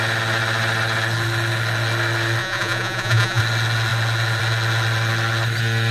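775 spindle motor of a 2417 desktop CNC running steadily at about 6000 rpm while its carbide ball-nose cutter engraves lettering into anodized aluminium: an even machine hum with a higher whine over it.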